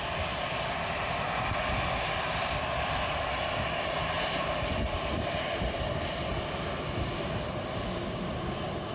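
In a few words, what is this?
jet airliner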